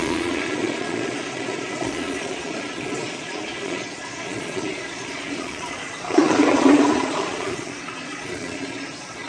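1936 tan Standard compact toilet flushing: steady rushing water swirling in the bowl, a louder surge about six seconds in, then the flow easing as the bowl refills.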